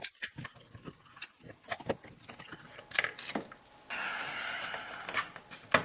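An old plastic thermostat backplate is taken apart by hand and pulled off the wall: scattered clicks and taps of hard plastic parts, a rubbing scrape for a couple of seconds from about halfway through, and a sharp snap near the end.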